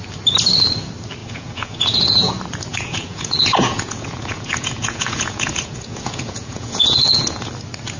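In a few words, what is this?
monkey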